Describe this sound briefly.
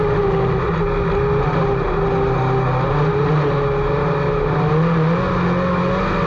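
IMCA Sport Mod race car's small-block V8 running hard on a dirt oval.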